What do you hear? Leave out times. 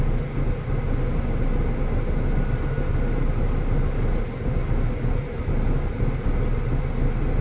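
A car idling, heard from inside its cabin as a steady low rumble.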